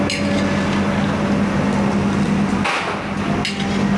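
Metal skimmer striking the rim of a large iron kadhai of frying dough rings: three sharp clanks, one just after the start and two about three seconds in, over a steady low hum.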